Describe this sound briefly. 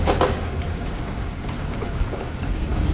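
Wooden-pestle stone oil mill (ghani) turning and crushing seeds in its mortar.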